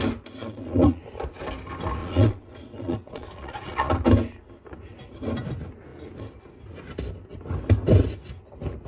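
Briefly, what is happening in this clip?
A sulcata tortoise's shell scraping and knocking against a plywood wall as the tortoise shoves against it, in irregular rubs with sharp knocks now and then.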